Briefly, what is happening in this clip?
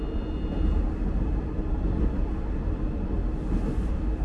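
Sanriku Railway diesel railcar running along the line, heard from inside the cabin: a steady low rumble and hum from the engine and wheels on the rails, with faint occasional clicks of the wheels over rail joints.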